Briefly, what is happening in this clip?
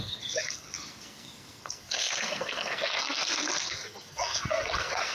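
Canoe paddle strokes in calm water.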